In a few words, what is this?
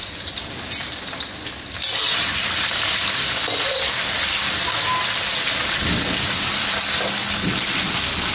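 frying pork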